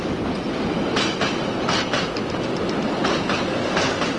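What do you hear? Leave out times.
Empty freight wagons rolling slowly past, their wheels clicking over the rail joints in small groups over a steady rumble.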